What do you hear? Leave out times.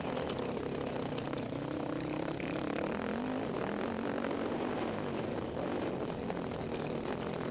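Dirt bike engine on a motocross track, revving up and falling back again and again as the rider works the throttle and gears, with rushing wind noise on the microphone.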